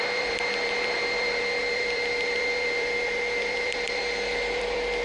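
Helicopter taking off, heard as a steady hiss with a constant whine, broken by a few sharp clicks.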